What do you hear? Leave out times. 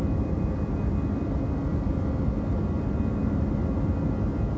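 Jet airliner cabin noise during the climb after take-off: the engines and rushing air give a steady loud low rumble.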